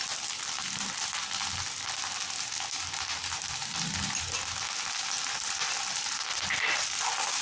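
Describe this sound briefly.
Rice sizzling steadily in a frying pan while it is stirred and tossed with chopsticks, with small scrapes and taps of the chopsticks against the pan. One sharp clack stands out late on.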